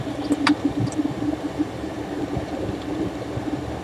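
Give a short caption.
A steady low background rumble.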